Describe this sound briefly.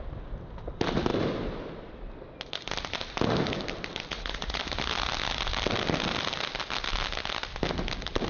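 Funke 100-shot firework cake firing shot after shot.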